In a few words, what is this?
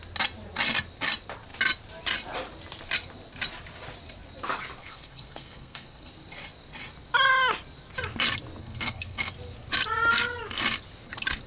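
cleaver scraping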